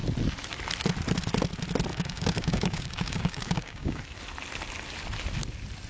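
Mountain bike tyres crunching and crackling over loose gravel, with a dense patter of small clicks and knocks and a steady low rumble underneath.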